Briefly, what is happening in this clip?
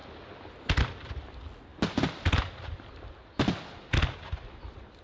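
Aerial firework shells bursting in the sky one after another.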